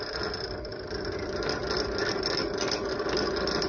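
Magnetic stirrer running steadily, its motor humming while it spins a stir bar in a glass jar of liquid culture to break up the mycelium, with faint irregular ticks over the hum.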